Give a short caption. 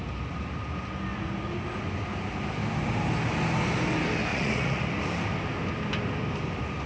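Steady street traffic noise: engines of passing motor vehicles running and rising and falling as they go by.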